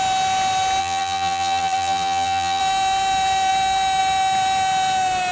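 Football commentator's long, held goal cry of "gooool": one steady, loud high note that begins to sag and fall in pitch near the end as it trails off.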